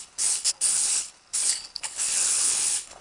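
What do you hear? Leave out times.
Aerosol spray can of high-heat primer.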